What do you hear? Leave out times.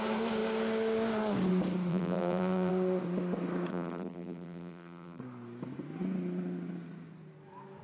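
Racing car engine accelerating hard up a mountain hill-climb road, its pitch climbing through each gear and dropping sharply at every upshift.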